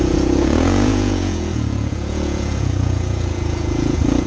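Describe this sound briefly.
Honda 400EX quad's single-cylinder four-stroke engine under way, revving up and down as it is ridden.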